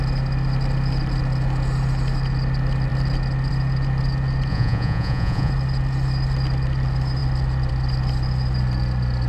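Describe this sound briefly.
Motorcycle engine running steadily at highway cruising speed, with wind noise over it.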